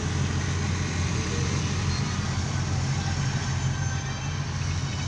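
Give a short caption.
Mahindra Bolero Pickup driving at a steady pace, heard from inside the cab: a constant low engine drone with road noise.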